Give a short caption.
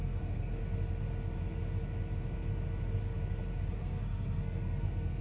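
Tractor engine running steadily under load while it pulls a fabric-laying implement: a constant low rumble with steady engine tones over it.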